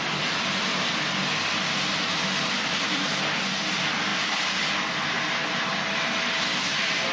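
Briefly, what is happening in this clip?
Tap water running steadily from a single-lever mixer tap into a ceramic washbasin, with a hand passing in and out of the stream.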